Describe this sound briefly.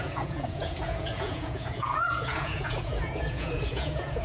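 Chickens clucking.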